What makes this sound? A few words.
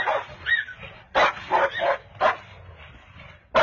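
dog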